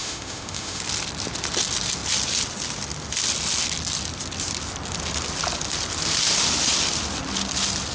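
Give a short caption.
Plastic bags and rubbish crinkling and rustling as they are handled, with irregular sharper crackles.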